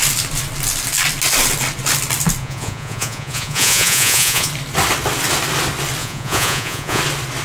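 Trading card packs and cards being handled: wrappers crinkling and tearing and cards rustling, in irregular bursts with a few sharp clicks, over a faint steady low hum.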